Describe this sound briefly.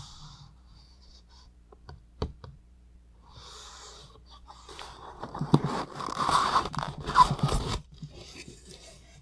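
Cardboard shipping box being opened by hand and a shrink-wrapped book slid out: irregular bursts of cardboard tearing, scraping and rustling.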